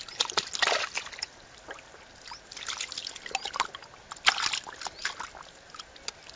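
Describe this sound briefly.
Hands splashing and sloshing in a shallow muddy puddle while fish are caught by hand.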